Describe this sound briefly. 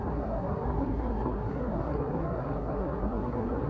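Steady cabin noise of a Boeing 717-200 in flight: a dense rush of air with a low drone from its rear-mounted Rolls-Royce BR715 engines.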